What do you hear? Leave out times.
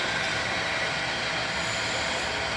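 CNC vertical milling machine cutting a metal block with an end mill.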